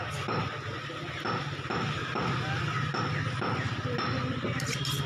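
Blade knocking on a wooden butcher's chopping block as mutton is cut: about nine sharp, uneven knocks, roughly two a second.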